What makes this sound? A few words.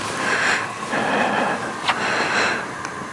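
sniffing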